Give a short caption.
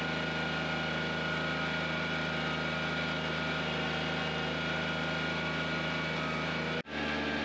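John Deere compact tractor's three-cylinder diesel engine running steadily as it pulls a steel box drag through loose dirt.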